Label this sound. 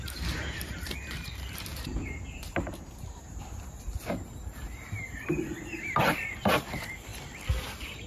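knife chopping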